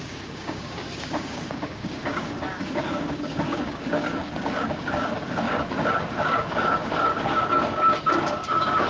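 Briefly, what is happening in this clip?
Steam traction engine driving closer, its chuffing exhaust and clanking motion growing steadily louder as it approaches.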